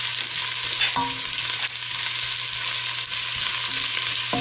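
Minced garlic sizzling in hot olive oil in a stainless steel pot while a silicone spatula stirs it against the metal, the garlic frying toward golden brown.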